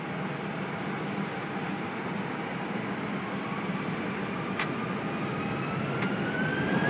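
Airliner jet engines heard from inside the cockpit over a steady rumble, their whine rising in pitch from about halfway through as they spool up. A few light clicks sound near the end.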